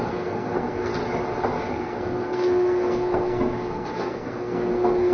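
Motorised window drape running: a steady electric-motor hum as the automatic curtain travels, with a few faint clicks.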